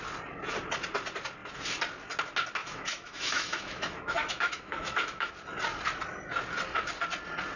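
A trowel handle knocking on a large floor tile again and again, several irregular knocks a second, bedding the tile down into its cement-sand mortar until it sits level.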